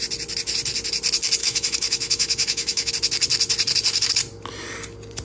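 320-grit sandpaper rubbed by hand on the carbon brush of a Corvette C3 power window motor, in quick back-and-forth strokes of about seven a second that stop a little over a second before the end. The light sanding cleans gunk off the brush's contact face, where the motor takes its current.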